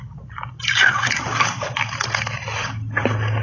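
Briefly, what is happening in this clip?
Close-miked crunching and chewing of big mouthfuls of shaved ice coated in milk powder.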